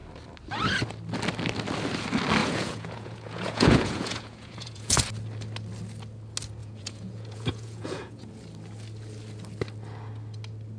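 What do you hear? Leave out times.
Gear being handled: footsteps, rustling and rummaging with sharp clicks and knocks.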